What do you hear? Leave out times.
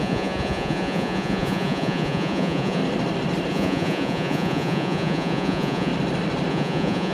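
A steady low drone of background noise, with faint crinkles from a paperboard food box being handled and opened.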